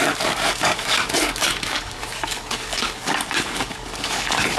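A knife blade cutting through a laminated foil ration pouch, with irregular crackling and crinkling of the stiff foil as it is cut and pulled open.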